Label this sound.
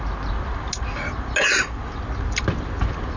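cough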